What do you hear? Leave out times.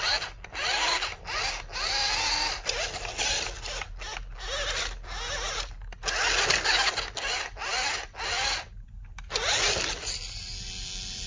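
Small electric motor and gearbox of a toy RC rock crawler whining in stop-start bursts as it is driven over dirt.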